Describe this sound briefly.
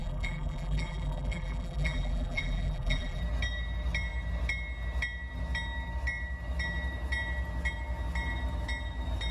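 Grade-crossing bells ringing in a steady repeating pattern over the low rumble of CSX diesel locomotives approaching.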